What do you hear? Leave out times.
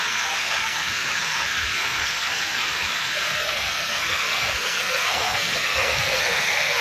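Steady rush of water falling at a dam waterfall, an even hiss with no let-up.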